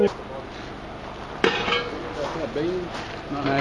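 A single sharp metallic clank about one and a half seconds in, from a cast-iron Dutch oven lid being handled. A drawn-out voice stops just after the start, and faint talk follows in the second half.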